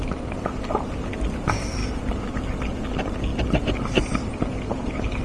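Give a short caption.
Pomeranian eating from a bowl: steady small chewing and mouth sounds.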